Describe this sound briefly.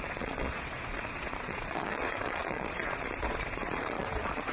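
Heavy rain falling: a dense, steady patter of drops that swells and eases several times.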